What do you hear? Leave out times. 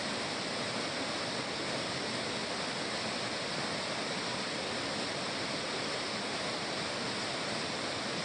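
Waterfall pouring down a rock face close at hand: a steady rush of falling water.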